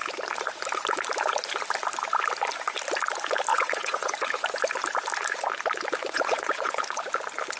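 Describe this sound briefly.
Small mountain spring trickling and splashing over mossy rock: a steady, busy patter of little splashes and gurgles.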